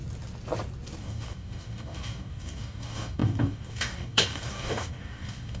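Scattered small clicks and rustles over a low steady hum, with two louder clicks about three and four seconds in.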